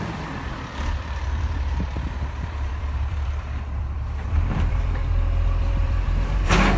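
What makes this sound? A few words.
garbage truck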